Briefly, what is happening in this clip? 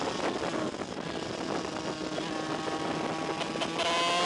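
Onboard sound of a superkart's DEA 250cc two-stroke engine at racing speed, its pitch climbing hard several times and dropping off sharply between climbs as the kart shifts and lifts for corners.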